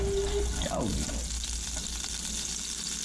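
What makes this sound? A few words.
frying grease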